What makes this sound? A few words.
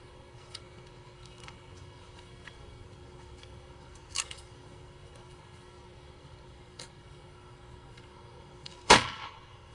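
airsoft mortar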